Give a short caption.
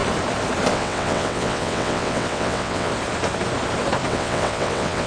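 Steady rain falling on the lawn, street and leaves, with scattered sharper drops striking close by.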